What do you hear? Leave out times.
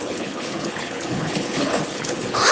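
Kitchen faucet's pull-down sprayer spraying water onto a dog's wet coat and into the sink, a steady hiss with small splashes.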